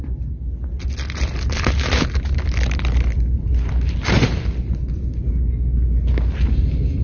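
Plastic wrap on multipacks of paper towels crinkling and rustling in bursts as the packs are handled and set into a wire shopping cart, with one sharp knock about four and a half seconds in.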